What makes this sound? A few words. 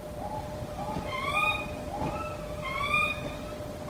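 chicken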